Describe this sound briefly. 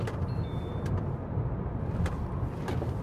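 Chevrolet Malibu 2.0 turbo under way: loud, steady road and engine noise with a few faint clicks.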